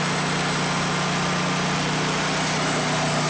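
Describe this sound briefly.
Timberking 1600 band sawmill running steadily as its band blade cuts through an oak log.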